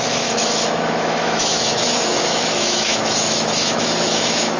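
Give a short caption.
Polyurea spray gun hissing steadily as coating is sprayed, the spray cutting out briefly a dozen or so times when the trigger is let go, over a steady machine hum.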